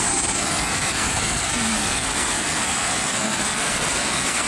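Muddy floodwater from a downpour rushing across the ground as a fast, steady torrent.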